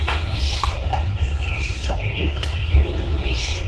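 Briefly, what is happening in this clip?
Birds chirping and calling in the background over a low steady hum, with a few sharp scuffs of footsteps on the concrete floor.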